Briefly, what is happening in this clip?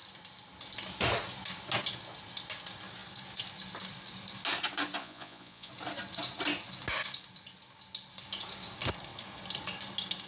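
Whole shallots, ginger, star anise and bay leaves sizzling in hot oil in a pot as they are sautéed and stirred with a silicone spatula, with scattered sharp clicks and pops.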